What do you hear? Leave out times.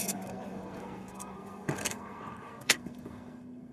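Metal clinks and knocks as a metal switch panel is handled and clamped in a bench vise.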